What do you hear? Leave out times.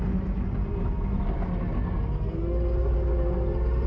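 Heavy equipment diesel engine running steadily under work.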